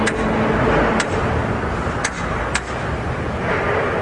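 A few sharp metallic clicks, four in all and spaced irregularly, over steady workshop noise. They come from a long-handled wrench being worked on the nuts of a marine diesel fuel injection pump's top cover.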